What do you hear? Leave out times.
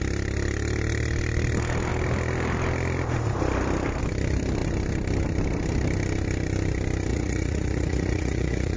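ATV quad bike engines running steadily while riding over sand.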